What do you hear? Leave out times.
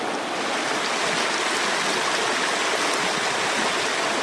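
Mountain stream rushing and splashing over rocks.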